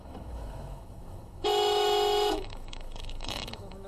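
Car horn sounding once: a loud, steady blast of just under a second, over the low rumble of a car on the move.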